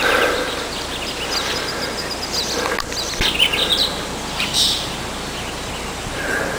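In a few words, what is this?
outdoor ambience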